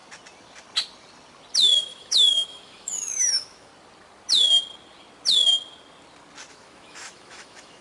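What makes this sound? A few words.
bird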